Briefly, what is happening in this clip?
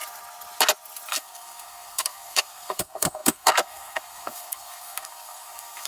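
Pine crate slats and plywood spacer blocks being handled and set in place: sharp wooden clicks and clacks in quick clusters of two to five, coming several times, over a steady faint hum.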